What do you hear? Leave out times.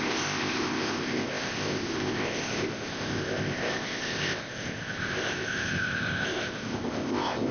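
Several classic motorcycles running at once with loud exhaust, their engines idling and being blipped and revved, with crowd talk mixed in.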